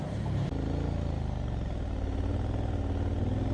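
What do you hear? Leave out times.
KTM 1290 Super Adventure S V-twin motorcycle engine running at low speed, its note rising and falling with throttle and gear changes.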